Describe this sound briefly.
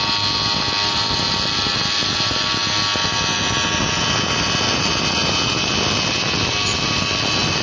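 The twin electric motors of a water-cooled ceramic tile cutting machine hum steadily.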